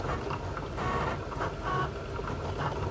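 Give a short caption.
Cricut Explore Air 2 cutting machine working through a cut: its motors whir faintly as the blade carriage and mat move.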